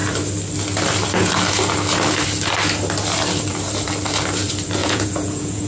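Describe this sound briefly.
A gym chalk pie being crushed and crumbled between the fingers: dense, irregular crunching and crackling as the block breaks apart and is squeezed into loose powder. The crunching comes in bursts with quieter stretches between.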